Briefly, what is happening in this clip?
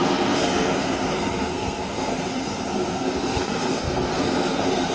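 A 36 V lithium battery pack burning in thermal runaway.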